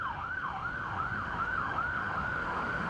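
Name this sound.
ambulance siren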